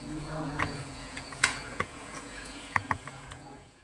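Mango chunks being tipped from a ceramic plate into a plastic blender jar: a few sharp clicks and knocks, two in quick succession near the end.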